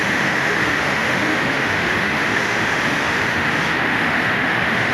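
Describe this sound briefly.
Rain-swollen river water pouring over a weir and churning in the pool below it: a loud, steady rush.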